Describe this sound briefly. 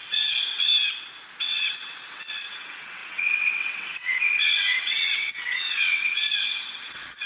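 Birds chirping and calling: many short, sharp notes in quick clusters, overlapping one another.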